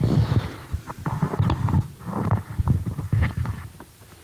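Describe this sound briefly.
Handling noise from a handheld microphone being passed hand to hand along a table: a string of knocks, bumps and rubbing.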